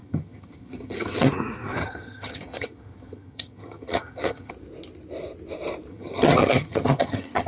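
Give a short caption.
Knife blade cutting security tape on a cardboard box: scattered scrapes and ticks of the blade on tape and cardboard.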